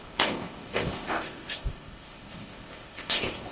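A few short knocks and clatters, unevenly spaced, with the sharpest two near the end: someone moving about and handling things while fetching a watering can.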